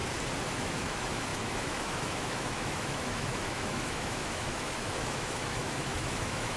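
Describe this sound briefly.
Steady rain in a thunderstorm, a constant loud hiss.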